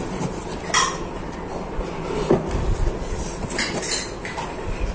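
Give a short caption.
Small irregular clicks and taps from a Campark ACT76 action camera being handled: fingers pressing its buttons and touching its plastic body.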